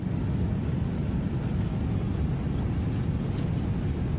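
Steady low rush of cabin noise inside a Boeing 787-9 airliner in flight, the air and engine noise heard from an economy seat. It drops out for a split second right at the start, then carries on unchanged.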